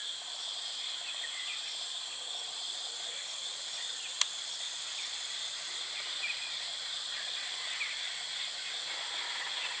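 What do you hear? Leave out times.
Steady high-pitched insect chorus.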